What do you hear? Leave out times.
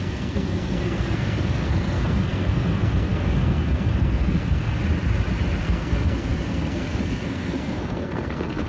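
Automatic car wash heard from inside the car: water spray and spinning cloth brushes working against the windows and body over a steady low rumble.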